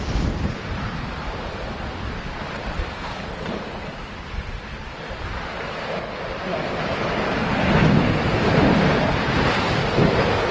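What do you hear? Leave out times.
Sea surf surging and washing against shoreline rocks, with wind buffeting the microphone.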